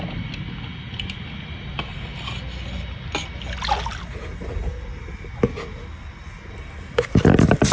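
Pool skimmer net on a pole moving through the water of a swimming pool, with faint water movement and light scraping. Near the end comes a short, loud burst of splashing as the net is lifted out and water pours through the mesh.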